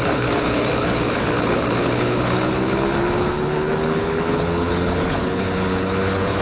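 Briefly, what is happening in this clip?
Small Bambino go-kart engine running under throttle, heard close from the moving kart.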